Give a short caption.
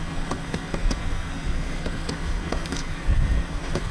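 Computer mouse clicking, a series of irregularly spaced clicks as colours are picked one after another in a colour chooser, over a steady low background hum.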